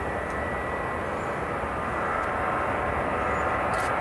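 Boeing 737-800's CFM56-7B turbofan engines running at a distance: a steady rumble with a thin high whine, growing slowly louder toward the end.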